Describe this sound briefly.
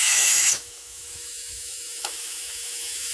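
Sharp hammer taps on a steel car subframe.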